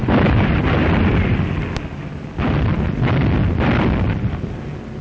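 A series of heavy air-raid explosions, about five blasts, each trailing off in a rumble, the first and longest just after the start. Heard on an old, noisy optical-film sound track.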